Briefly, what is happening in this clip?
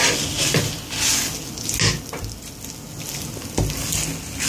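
Chicken thighs sizzling quietly in a non-stick frying pan while a wooden spatula pushes them around, with a few sharp scrapes and knocks of the spatula against the pan.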